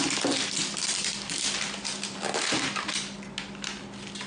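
Plastic toy capsules and packaging being handled: a run of light clicks and rustles, with a louder rustle about two and a half seconds in.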